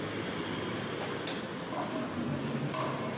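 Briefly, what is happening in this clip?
City street traffic: a vehicle engine running over the steady road noise.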